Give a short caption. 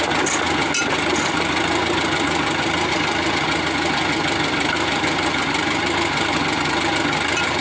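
A 1.5 hp Sattley hit-and-miss engine turning over on a belt drive during a start attempt: a steady mechanical running sound with a handful of sharp pops scattered through it.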